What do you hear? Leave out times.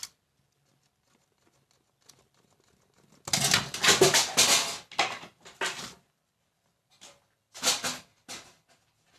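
Irregular rustling, scraping and clicking as an opened computer power supply's metal case and nearby tools are handled on a bench, in several loud bursts with scattered faint clicks between.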